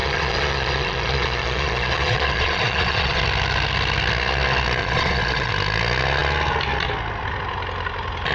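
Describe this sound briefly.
Diesel engines of two Belarus tractors in tandem working under heavy load, engine speed sagging and picking up again several times as they strain against a badly stuck, fully loaded sugarcane trolley.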